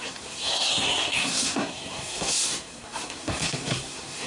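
Ironing clothes on an ironing board: a short hiss about half a second in, then the clothes iron knocking and rubbing on the board and fabric a few times.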